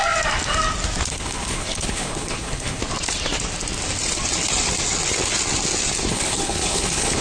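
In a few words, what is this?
burning leaves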